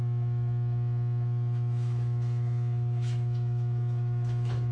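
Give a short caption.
Steady, loud low electrical hum from live switchgear, with a stack of overtones above it. Over it come sharp metallic clicks and knocks as a breaker is handled and fitted against the panel bus.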